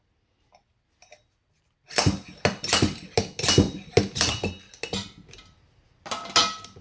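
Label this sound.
slide hammer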